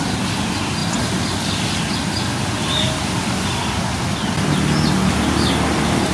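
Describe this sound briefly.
Steady outdoor background hiss with a few brief, faint bird chirps.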